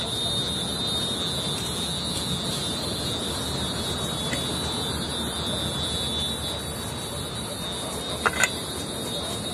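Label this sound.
insect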